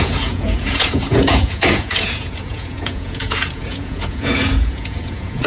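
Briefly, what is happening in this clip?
Paper being handled and rustled, with many scattered small clicks and crinkles.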